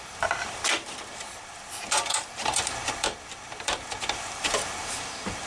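Motherboard being lowered into a steel computer case and shifted into place, with a scattered run of light clicks and knocks as the board and its parts touch the metal chassis.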